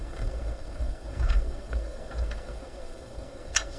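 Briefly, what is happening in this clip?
A small screwdriver turning tiny screws into a plastic model car body, the screws going in stiffly: scattered light clicks and scrapes with soft knocks of the model and hands against the desk, over a steady hum.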